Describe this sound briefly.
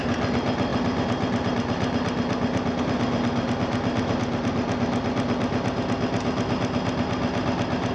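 Tracked demolition excavators at work: a diesel engine runs steadily under a fast, continuous rattle of impacts.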